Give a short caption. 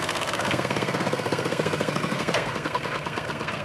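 Singto Thong STT155 small farm tractor's single-cylinder diesel engine chugging steadily under load as it pulls a four-disc plough.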